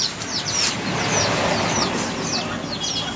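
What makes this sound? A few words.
birds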